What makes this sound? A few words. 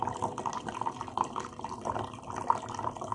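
liquid pouring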